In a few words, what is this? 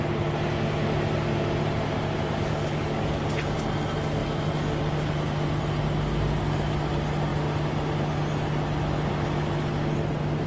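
hum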